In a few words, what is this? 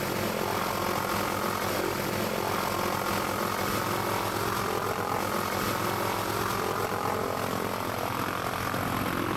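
aircraft engine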